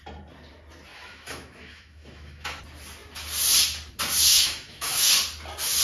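A run of about six short hissing bursts, coming closer together and louder, the last four loud and about half a second each.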